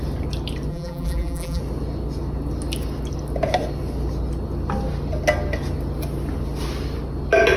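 Canned coconut milk dripping from a tipped can into a pot of soup, with faint scattered taps of a wooden spoon against the enamelled pot and one sharper knock near the end.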